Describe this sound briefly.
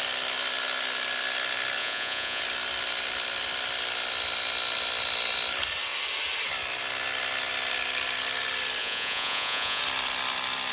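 Corded hammer drill boring into a concrete block, its motor running steadily.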